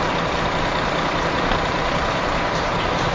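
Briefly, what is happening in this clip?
Steady drone of engines and ground equipment on an airport apron, with a constant high whine over it.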